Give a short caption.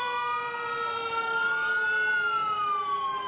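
Several fire apparatus sirens wailing as trucks pass.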